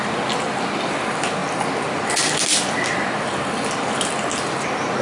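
Close-miked eating sounds: wet mouth clicks and smacks while chewing, with fingers working rice and fried fish on a steel plate. Scattered small clicks and a short cluster of louder, sharp smacks about two seconds in.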